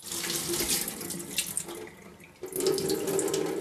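Acid descaling solution being poured from a jug through a funnel into a copper boiler heat exchanger, running and splashing, with a short lull about two seconds in before it flows again.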